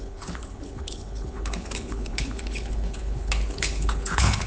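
Handling noise from a printed circuit board being slid and turned on a work mat: irregular clicks, taps and scraping, busiest in the second half.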